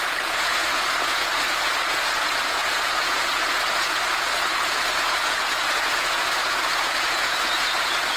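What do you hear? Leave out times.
Running water: a stream spilling over a small stone weir, making a steady, even rush of water.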